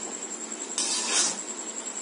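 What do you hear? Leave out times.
Steel slotted spoon scraping and clinking against a metal pot while chopped snake gourd is stirred, several short strokes at irregular intervals.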